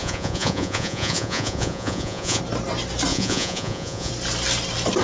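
Scattered small clicks and rustles of a fish shipping box and its bags being handled, over a steady hum of aquarium pumps and filters; a brief louder burst near the end.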